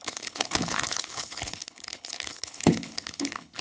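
Crinkling of the wrapper on a bar of Cadbury Dairy Milk Whole Nut chocolate as it is handled, a dense run of crackles with one sharper, louder crackle about three seconds in. The sound cuts off suddenly at the end.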